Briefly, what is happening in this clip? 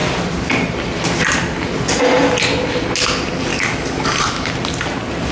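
Fingers tearing a paratha apart on a plate.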